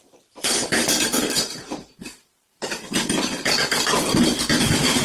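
Kittens scuffling and scampering on a hard floor: scratchy rustling with short knocks. It starts with a sharp knock about a second in, pauses, and then runs on in a longer stretch from about three seconds in.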